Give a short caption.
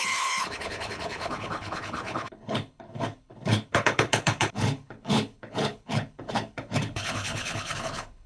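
Hand tools working a clamped wooden block.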